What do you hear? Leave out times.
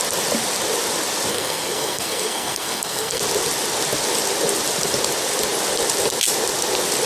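Steady rain falling in woodland, an even hiss. A few sharp clicks and ticks sound over it.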